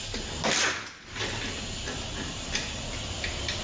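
Tool work on the bolts inside an opened Mercedes 722.6 automatic transmission case: a short loud rasping burst about three-quarters of a second in, then a few light metal clicks.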